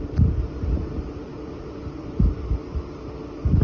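Aquarium filter humming steadily, with irregular low thumps and a few light clicks; the loudest thump comes near the end.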